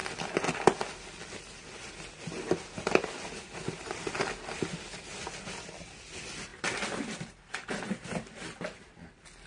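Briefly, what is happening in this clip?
Bubble wrap crinkling and rustling as bubble-wrapped packages are handled and lifted out of a cardboard box, with irregular small crackles throughout.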